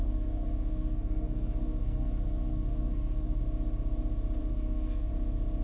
Train Waiting to leave Katowice Poland
21 February, 20:39